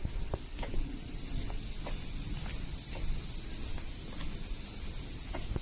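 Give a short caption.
Slow footsteps on a stone path.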